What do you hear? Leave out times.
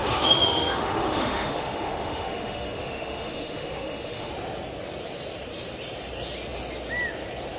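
Birds chirping now and then in short high calls, over a steady low background noise.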